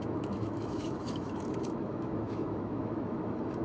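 Steady road and engine noise heard inside a moving car's cabin. About half a second to two and a half seconds in, there is a run of crinkling as a plastic packet of comic book bags is handled.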